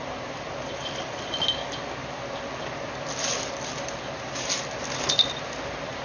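Small bells on kittens' harnesses jingling in short bursts as they climb about, with a couple of brief rustles as they tread on a bag and its plastic wrapping.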